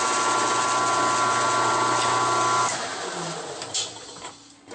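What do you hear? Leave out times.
Milling machine spindle running with a steady whine as an end mill cuts a shallow slot in a cast-iron lathe saddle.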